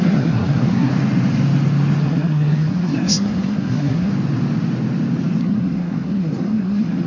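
Steady low rumble of café and street background noise, with a faint click about three and a half seconds in.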